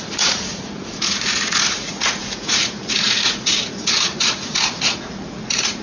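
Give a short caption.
Small scissors snipping through a folded sheet of paper in a string of short, irregular cuts, faint.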